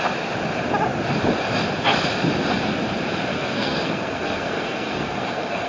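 Steady wind noise rushing on the microphone outdoors, with a few faint short sounds from a foraging flock of backyard chickens.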